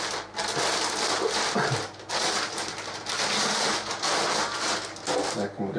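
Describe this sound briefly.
Plastic wrapping crinkling and rustling in irregular bursts as it is torn and pulled off a metal enclosure panel.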